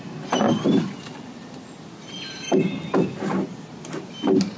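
About five short, dull knocks and clunks spaced irregularly, like something bumping against wood or a door; the loudest come about half a second in and near the end.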